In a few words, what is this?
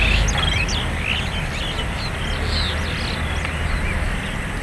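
birds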